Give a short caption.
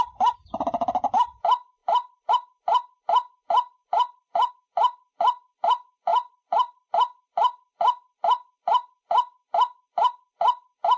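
White-breasted waterhen calling.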